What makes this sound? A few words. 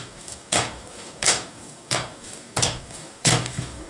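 top loaders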